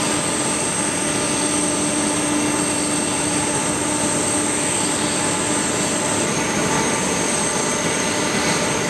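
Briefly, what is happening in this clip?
Boeing 747-400 jet engines running as the airliner taxis: a steady rushing roar with thin high whines.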